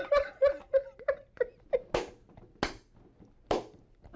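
A person laughing in a run of short ha-ha bursts, about three a second, that slow down and fade out. A few sharp smacks are mixed in among the later bursts.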